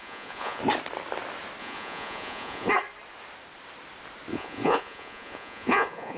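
Curly Coated Retriever puppy giving several short, sharp barks a second or two apart, the loudest three in the second half, barking at his own reflection in a mirror.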